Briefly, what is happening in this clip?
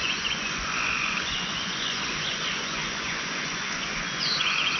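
Outdoor summer ambience: a steady high-pitched insect drone.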